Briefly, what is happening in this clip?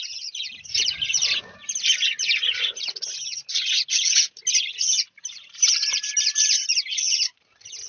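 A flock of budgerigars chattering: a dense, continuous warble of fast high chirps and twitters in bursts with brief gaps.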